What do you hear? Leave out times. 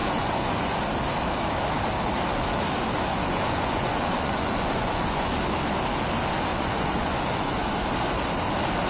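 Loud, steady rushing of high floodwater churning out of a concrete dam outlet into the channel below.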